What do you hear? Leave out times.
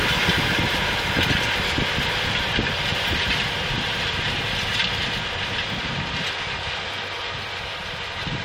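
Tractor engine working under load as it pulls an Agromex MALT 2424 disc harrow, its discs cutting through soil and crop stubble.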